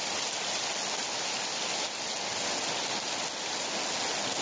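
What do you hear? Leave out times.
Steady rushing noise under a highway overpass.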